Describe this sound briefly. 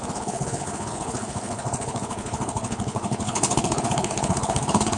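Mini bike's small engine running and revving as it rides around.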